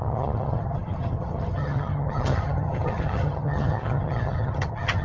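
Birds calling in the background over a steady low hum. About four and a half seconds in comes a small click, then a sharp, louder click as the ceiling fan's pull-chain switch is pulled and the light kit comes on.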